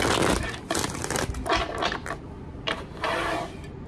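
A deck of tarot cards being shuffled by hand: a loud riffle of cards at the start, then clicks and taps as the cards are squared and handled, and a softer rustle of shuffling near the end.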